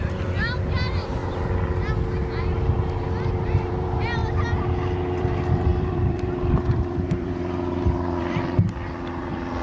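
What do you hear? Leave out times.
A propeller aircraft droning overhead, its engine note sliding slowly down in pitch as it passes. Children's calls come and go over it.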